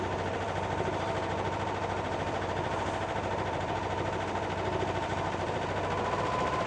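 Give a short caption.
A sailboat's engine running hard in reverse to set the anchor, a steady mechanical drone.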